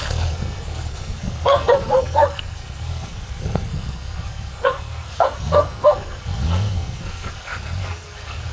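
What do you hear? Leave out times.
Honda Gold Wing motorcycle pulling away.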